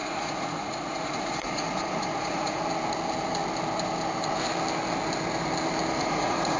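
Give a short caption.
Sunpentown countertop convection oven running: its fan makes a steady whirring hum.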